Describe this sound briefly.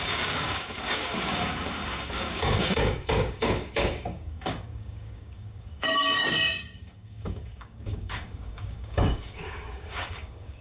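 Work noise from taking down a steel security screen door: long bursts of a cordless drill running, with knocks, clicks and rattles of the metal door and frame being handled in between.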